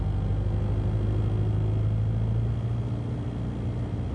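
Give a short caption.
Cessna 172's piston engine and propeller heard from inside the cabin, running at takeoff power during the takeoff roll.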